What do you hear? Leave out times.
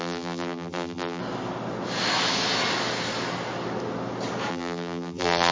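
Breaths blown by mouth into a large latex balloon.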